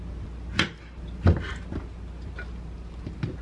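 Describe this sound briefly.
Kitchen knife slicing fresh figs on a wooden cutting board.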